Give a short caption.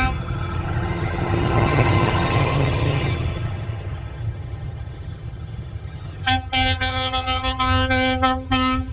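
Old vehicles in a passing cavalcade sounding their horns.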